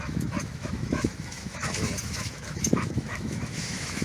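Dogs play-wrestling at close range: dog noises mixed with paws scuffling and crunching through dry leaves in quick, irregular bursts.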